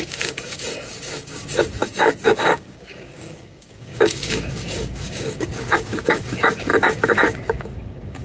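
Egusi melon seeds ground by hand on a rough grinding stone: quick rasping strokes of the hand stone rubbing over the seeds and the base stone, in bursts, with a short pause about three seconds in.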